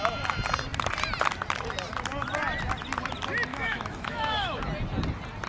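Spectators shouting and cheering at a youth football game, many voices overlapping in excited rising and falling calls, with some clapping.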